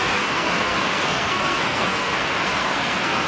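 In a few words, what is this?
rain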